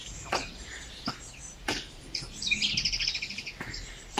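Single hand claps, sharp and spaced a second or more apart, made as the hands clap in front of and behind the body. A bird chirps in a quick, high trill midway through.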